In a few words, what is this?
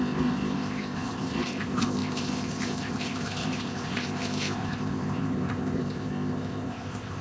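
water tap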